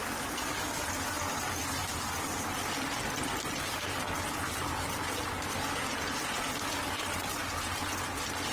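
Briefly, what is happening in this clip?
Small DC motors driving a miniature bucket conveyor belt and a vibrating wire-mesh sieve, running steadily with a dense mechanical rattle as sand and small stones shake on the screen.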